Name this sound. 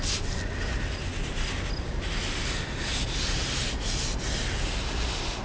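paintbrush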